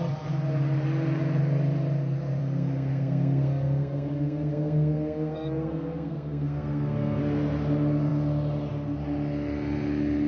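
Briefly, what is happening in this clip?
Historic racing car engines revving hard and accelerating up a hill climb course, several cars passing one after another. The pitch climbs, drops back and climbs again.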